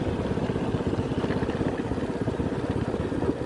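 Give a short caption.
Motorcycle engine running steadily while riding along at low speed, with a low rumble underneath.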